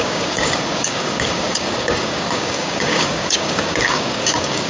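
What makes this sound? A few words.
chopsticks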